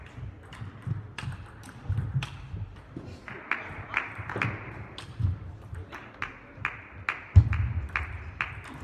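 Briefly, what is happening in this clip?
Table tennis rallies.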